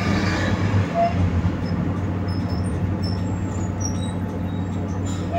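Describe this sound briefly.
Volgabus-5270.GH city bus heard from inside while driving: a steady low engine hum and road noise, with a few faint short squeaks.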